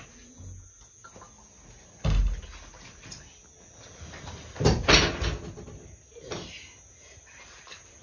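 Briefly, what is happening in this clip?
Crickets chirping steadily at night, with scattered knocks and bumps of movement.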